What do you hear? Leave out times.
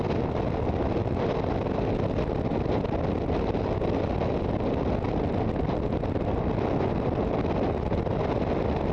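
Steady wind rush buffeting the microphone on a moving Aprilia Sportcity Cube 250 scooter, with the scooter running and road noise underneath.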